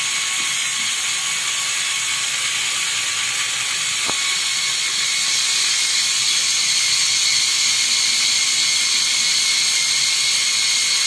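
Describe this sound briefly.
Lego Technic 8258 crane truck's electric motor and plastic gear train whirring steadily as they drive the crane, whose gearing is modified to a lower ratio.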